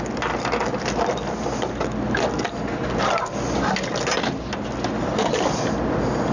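Keys jangling, with irregular metal clicks and rattles, as a commercial dryer's control computer is unlocked and slid out of its sheet-metal panel.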